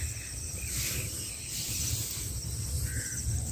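Soft scratching of a hand pressing and smoothing loose sandy soil to bury freshly sown carrot seed, over a steady low outdoor rumble and faint insect chirping.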